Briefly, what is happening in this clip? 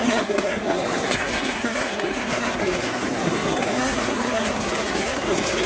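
A pack of NASCAR Cup stock cars running past at racing speed, their V8 engines blending into one loud, steady drone with many engine notes sliding slowly in pitch as cars come and go.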